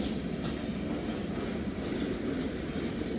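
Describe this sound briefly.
Norfolk Southern manifest freight train rolling past close by: a steady rumble and clatter of freight-car wheels on the rails.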